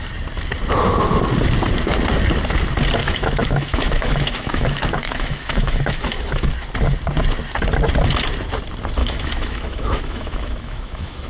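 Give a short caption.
Devinci Spartan carbon mountain bike descending a rough dirt trail, heard from a camera mounted on the rider: tyres rolling over dirt and stones, with the chain and frame clattering over the bumps.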